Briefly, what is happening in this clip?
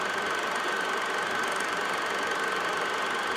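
Steady mechanical whirring with a constant high-pitched whine running through it, as from a small motor running.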